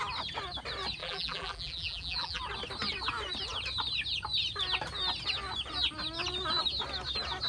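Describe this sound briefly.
Chickens clucking and calling in a yard.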